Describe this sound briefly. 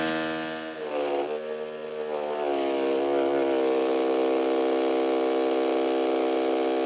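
Small electric pump of a battery-powered pesticide sprayer running, a steady motor hum.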